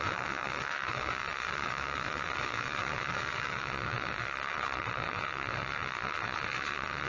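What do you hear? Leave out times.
Typhoon wind gusting.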